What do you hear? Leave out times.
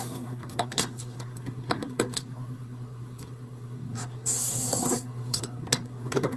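Scattered light clicks and taps of small repair tools handled on a phone and workbench, over a steady low hum.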